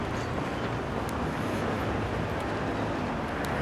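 Steady street background noise of road traffic, a low rumble with no distinct events.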